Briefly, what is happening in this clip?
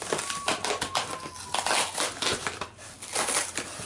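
Cardboard shipping box being torn open by hand: packing tape peeling and cardboard flaps scraping, crackling and tearing in irregular bursts.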